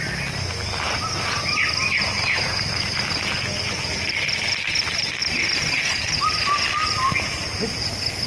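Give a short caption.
Countryside ambience.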